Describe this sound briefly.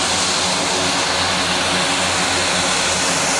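Twin Garrett TPE331 turboprops of a Dornier 228-212 taxiing: a steady propeller drone with a high turbine whine that slowly shifts in pitch.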